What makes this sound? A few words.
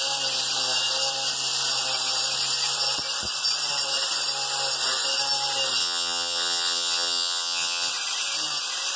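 angle grinder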